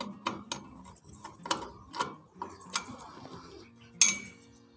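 A 12 mm wrench working the bolts on a steel satellite-dish mount: sharp, irregular metallic clicks, a few a second, as the bolts are loosened.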